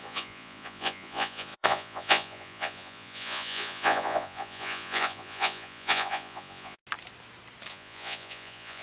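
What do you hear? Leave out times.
A curved knife striking and chopping into a green bamboo pole to split it into strips.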